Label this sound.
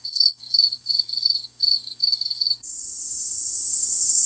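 nighthawk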